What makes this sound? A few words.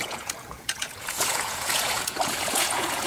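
splashing water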